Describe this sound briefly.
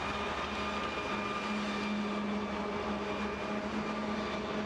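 Two-section 2TE116U diesel locomotive hauling a freight train, approaching and passing with its diesel engines growing steadily louder.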